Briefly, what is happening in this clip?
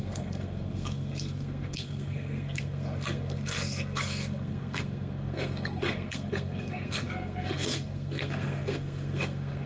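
A person chewing and biting mouthfuls of rice and fish curry eaten by hand, with many small sharp, wet mouth clicks. A steady low hum runs underneath.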